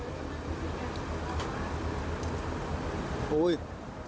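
Steady rush of air with a low rumble from a large metal electric fan blowing toward the microphone. A man gives a short exclamation near the end.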